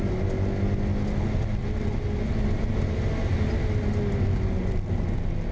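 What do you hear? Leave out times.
Mazda MX-5 NB's 1.8-litre four-cylinder engine heard from inside the cabin, driven hard on a rally stage. Its pitch climbs under acceleration and drops back through braking and gear changes.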